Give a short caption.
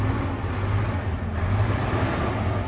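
Mack diesel engine of a 2007 Mack Granite dump truck running, heard from inside the cab. The engine speed comes up above idle.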